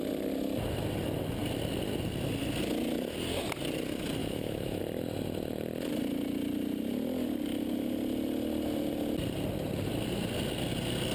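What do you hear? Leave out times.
KTM dirt bike engine running hard through sand, its pitch rising and falling repeatedly as the throttle opens and closes.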